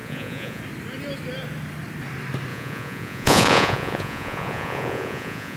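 A single loud, sharp bang about three and a half seconds in, with a short ringing tail: the start signal of a timed sprint.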